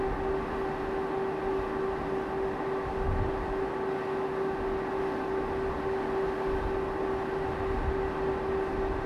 Unitop Optima ul.Struga, Łódź, Polska - Candy Factory - Unitop Optima
sound record on Struga street, behind the fence of factory